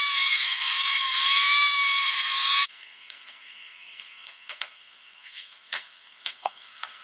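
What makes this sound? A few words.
rotary tool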